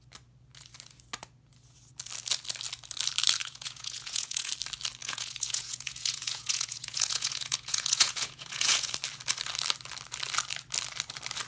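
Foil Yu-Gi-Oh! booster pack wrapper being torn open and crinkled in the hands, a dense crackling that starts about one and a half seconds in and stops shortly before the end.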